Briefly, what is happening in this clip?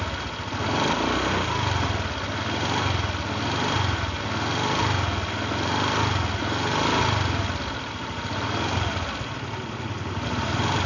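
Honda Vario 150 scooter's single-cylinder engine running.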